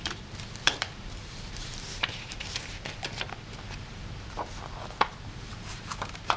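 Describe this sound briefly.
Handling noise from a CD in its plastic jewel case: scattered light clicks and taps.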